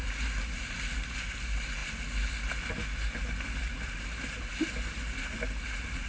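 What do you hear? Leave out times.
Strong wind buffeting the camera's microphone over water rushing and spraying past the hull of a wooden Graduate sailing dinghy sailing fast through chop. There are occasional thumps as the hull slams into waves.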